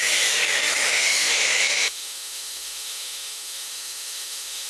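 Kärcher K2 electric pressure washer running, with its motor humming and the loud hiss of spray through a snow foam cannon onto the truck. About two seconds in the hum and loud hiss stop suddenly, and a quieter, steady spray hiss goes on.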